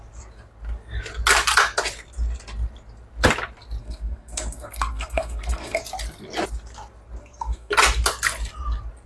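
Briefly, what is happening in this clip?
Live crabs being handled in a stainless steel sink of water: several sharp knocks and cracks of hard shell against the sink, with water sloshing and small clatters between them.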